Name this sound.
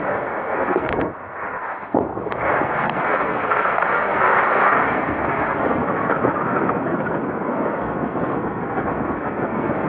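wind noise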